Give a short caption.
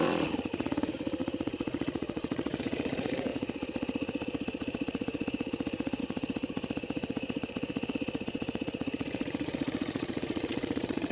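Dirt bike engines running at low revs.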